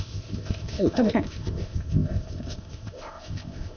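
Short bursts of people's voices over a low rumble and scattered knocks from horses walking through grass.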